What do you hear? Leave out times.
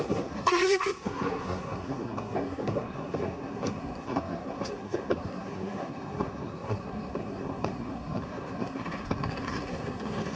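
Quarry Hunslet 0-4-0 saddle-tank steam locomotive working a train, its exhaust beats chuffing in a rapid, even rhythm that grows louder as it approaches and passes.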